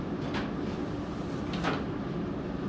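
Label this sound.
paper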